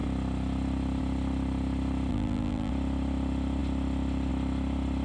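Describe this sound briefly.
Yamaha XT125R's single-cylinder four-stroke engine running steadily through a loud aftermarket stainless silencer, warming up from a cold start on a little manual choke.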